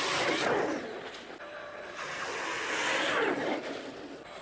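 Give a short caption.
Traxxas X-Maxx electric RC monster truck running through floodwater: a hiss of spraying water with a motor whine that rises and falls as it speeds up and slows.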